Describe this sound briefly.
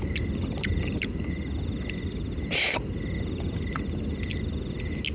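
Insects calling steadily in overlapping layers.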